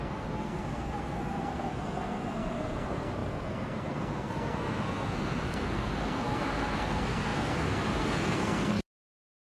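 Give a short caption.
Steady street traffic noise, vehicles driving through an intersection.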